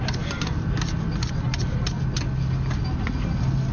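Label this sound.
spatula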